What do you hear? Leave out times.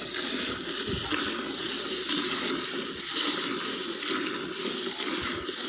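Jets of milk squirting from a water buffalo's teats into a steel bucket during hand-milking.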